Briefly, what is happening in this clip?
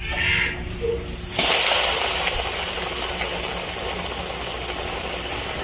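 Breaded jackfruit piece going into hot oil in a frying pan.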